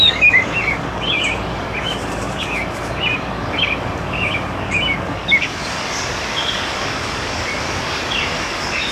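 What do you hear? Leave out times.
Fledgling American Robin begging.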